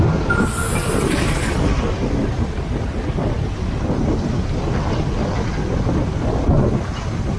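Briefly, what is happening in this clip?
Wind rumbling on the microphone of a camera moving fast downhill, with the steady scrape of sliding over packed snow.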